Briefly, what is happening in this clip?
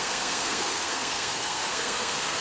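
Waterfall spilling down a rock face into a pool: a steady, loud rush and splash of falling water.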